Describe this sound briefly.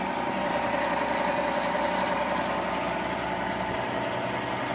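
Millport vertical milling machine's spindle motor and variable-speed head, switched on and running with a steady whine.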